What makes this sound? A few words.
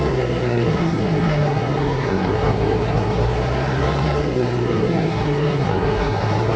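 go-kart engine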